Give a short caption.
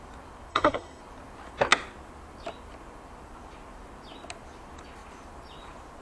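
Screwdriver tightening the screw on a scooter battery's negative terminal: a few sharp metal clicks and knocks.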